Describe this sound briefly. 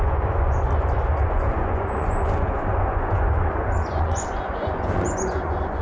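Small songbirds chirping and calling in short high notes.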